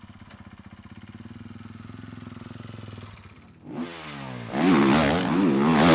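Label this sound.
dirt bike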